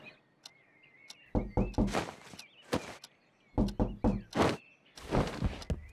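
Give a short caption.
Repeated hard knocking in short bursts of several knocks each.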